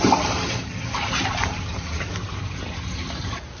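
Garden hose running into an empty concrete spa basin, water splashing and trickling as the hot tub begins to fill. The sound cuts off shortly before the end.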